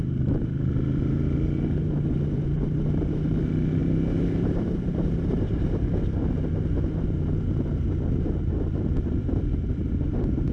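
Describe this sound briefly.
Ducati Panigale motorcycle engine running at a steady cruise, with heavy wind rush on the microphone.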